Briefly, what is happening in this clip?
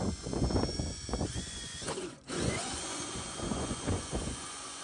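A drill spinning a Craftsman hole saw through the golf cart's body panel, cutting with a high whine over grinding.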